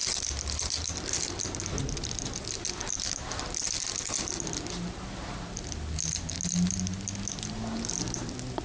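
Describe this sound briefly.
Hair cracking ('sacar los soles').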